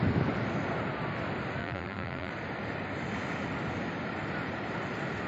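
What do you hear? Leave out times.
Sea surf breaking and washing up a sandy beach: a steady rush of waves.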